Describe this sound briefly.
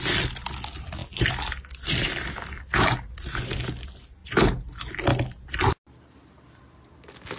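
Crunchy foam-bead slime crackling densely as a hand presses into a bowl of white foam beads.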